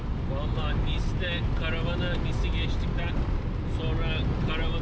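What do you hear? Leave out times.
Steady road and engine noise inside the cab of a Fiat Ducato camper van driving at highway speed, with people talking over it.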